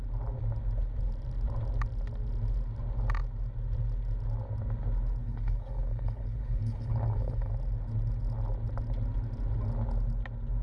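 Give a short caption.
Porsche 997's flat-six engine and tyre rumble on a wet road, heard from inside the cabin as a steady low drone at an even cruising pace, with a few light clicks scattered through it.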